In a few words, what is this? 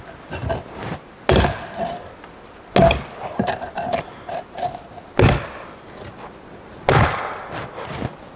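hatchet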